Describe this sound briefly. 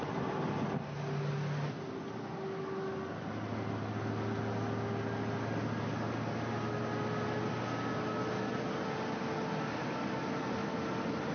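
Cab interior of a Renault Magnum 500 truck at high highway speed: the Mack diesel engine drones under heavy wind and road noise.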